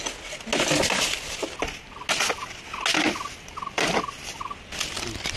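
Wood being chopped by hand: a series of sharp, splintering chop strokes, roughly one a second, with a quick double stroke about three seconds in.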